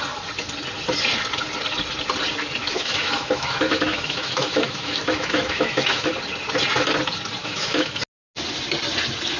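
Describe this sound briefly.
Metal spatula stirring and scraping thick, oily spiced meat in a wok, with irregular clicks against the pan over a steady crackle of the sauce cooking.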